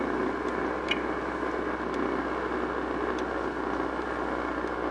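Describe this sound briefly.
Camper van driving, its engine and road noise heard from inside the cab as a steady drone.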